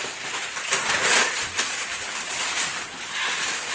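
Thin plastic bag rustling and crinkling as it is handled and opened, in irregular surges.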